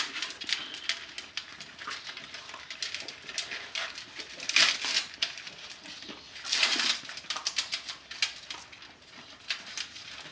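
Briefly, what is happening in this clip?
Bully puppies crunching hard, unsoftened dry kibble from a shared bowl: a quick, irregular clatter of chewing and kibble clicking.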